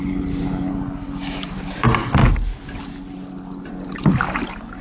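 Hollow knocks on a plastic kayak hull as a fishing rod is handled beside the bow: two close together about two seconds in and one more near the end. A steady low hum runs underneath.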